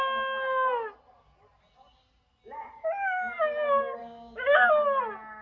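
A dog howling: one long held howl that sags in pitch as it ends, then, after a pause of about a second and a half, two more wavering howls, the last rising and then falling away.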